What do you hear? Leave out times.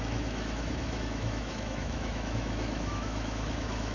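Vintage crawler tractor's engine idling steadily.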